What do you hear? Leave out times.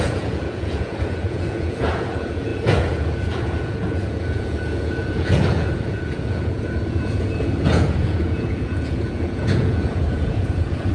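Freight train of enclosed autorack cars rolling past: a steady rumble of steel wheels on rail.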